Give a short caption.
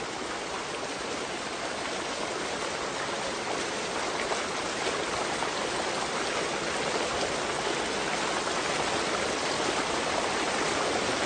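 Shallow rocky stream rushing over stones.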